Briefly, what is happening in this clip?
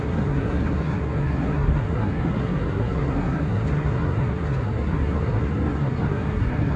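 Steady cabin noise of an Airbus A320 in flight, heard from a window seat: an even drone of the engines and rushing air, strongest low down, with no change in level.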